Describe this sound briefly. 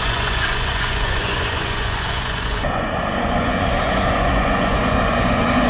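Heavy truck running at low speed, a steady low rumble.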